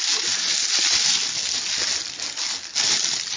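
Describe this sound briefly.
Bubble wrap and a plastic bag crinkling and rustling as they are handled and pulled open, on and off with a few short pauses.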